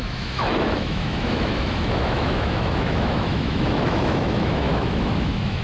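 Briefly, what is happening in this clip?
Wind buffeting the microphone of a camera moving along a road: a loud, steady rush.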